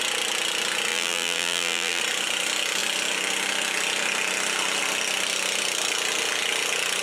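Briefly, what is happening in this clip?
Modified John Deere garden tractor engine running hard under load while it pulls a weight-transfer sled. The sound is loud and steady.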